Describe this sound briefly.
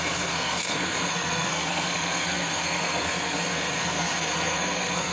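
A pot of thick dal bisibelebath boiling on a stove: a steady low hum under scattered sharp clicks and pops.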